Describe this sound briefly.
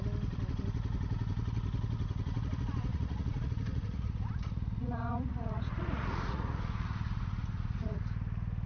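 Motorcycle riding at road speed with engine and wind noise.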